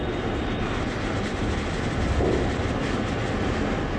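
Steady low rumbling background noise, with no ball strikes.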